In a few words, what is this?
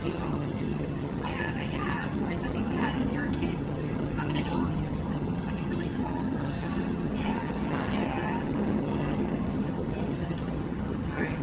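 rumble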